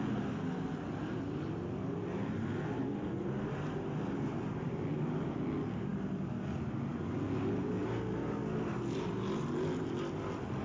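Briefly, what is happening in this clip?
Several BriSCA F1 stock cars' V8 engines racing together on a shale oval, a dense blend of engine notes rising and falling as the cars accelerate and lift off round the bends.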